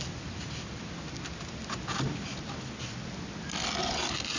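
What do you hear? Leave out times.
Blade cutting through Typar plastic house wrap in short rasping strokes, with the cut wrap rustling as the flap is pulled back.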